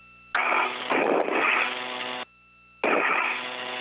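Space-to-ground radio loop keying on twice, each time with a sharp click. A couple of seconds of narrow-band static and hum follow, fading and then cutting off abruptly, with no clear words.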